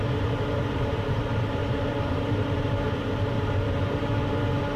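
Laminar flow cabinet's blower fan running steadily: a constant hum with even air noise.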